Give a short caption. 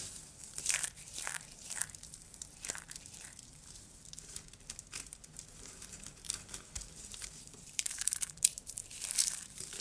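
Dry soap curls crunching and crackling as they are crushed and broken apart: a dense run of irregular crisp snaps, with louder crunches now and then.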